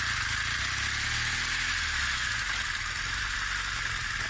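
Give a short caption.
BMW R1200GS boxer-twin engine running as the motorcycle rides along at low speed, under a steady rushing noise.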